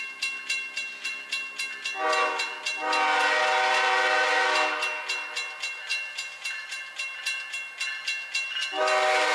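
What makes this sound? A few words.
train horn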